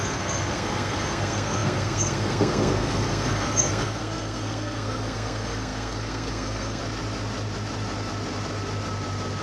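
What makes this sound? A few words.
tractor thresher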